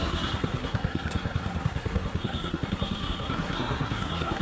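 Royal Enfield motorcycle's single-cylinder engine running at low revs in slow traffic, its exhaust beats evenly spaced and steady.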